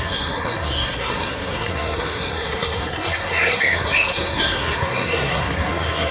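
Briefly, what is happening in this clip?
Small birds chirping and singing throughout, with short rising and falling calls and quick high trills, over a steady low rumble.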